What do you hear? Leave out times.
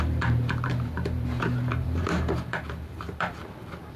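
Screwdriver turning screws into the plastic base of a Moulinex grinder: a run of irregular sharp clicks and ticks.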